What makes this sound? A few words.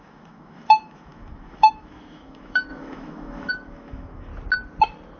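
metal detector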